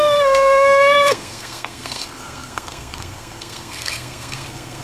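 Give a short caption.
Domestic cat yowling: two long, drawn-out yowls, each sliding slowly down in pitch.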